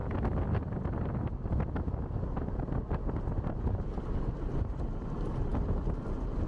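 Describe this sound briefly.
Wind buffeting the microphone: a loud, uneven rumble that comes and goes in gusts.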